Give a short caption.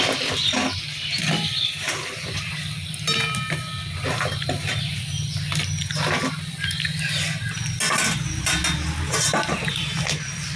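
Cooking sounds at a karahi of simmering tamarind curry as fried fish-roe fritters are put in: scattered clinks and taps of a spoon against the pan over the gravy's soft bubbling.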